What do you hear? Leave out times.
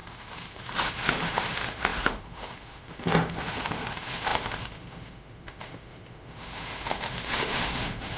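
Plastic courier mailer bag crinkling and crackling as hands handle it and pull it open, in irregular bursts.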